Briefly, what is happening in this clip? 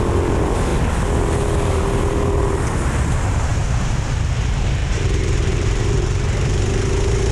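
Four-stroke kart engine running hard on track, its pitch dropping and climbing back several times as the throttle is lifted for corners and opened again. Heavy wind rumble on the helmet-mounted camera's microphone underlies it.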